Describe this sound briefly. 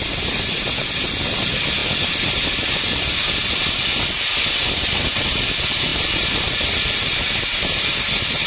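Bench grinder running with a steady high whine while the steel jaw tips of wire-cutting pliers are ground against the wheel.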